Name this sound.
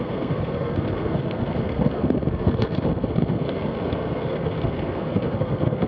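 wind noise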